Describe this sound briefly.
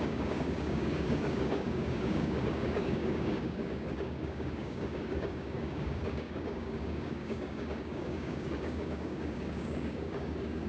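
Freight train of covered hopper cars rolling steadily past, wheels clicking over the rail joints under a continuous rumble.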